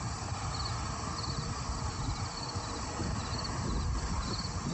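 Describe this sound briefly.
Outdoor field ambience: wind rumbling and buffeting on the microphone.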